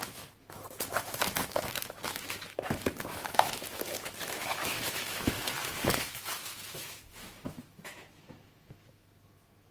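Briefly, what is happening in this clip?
Clear plastic shrink-wrap being torn and crumpled off a cardboard box.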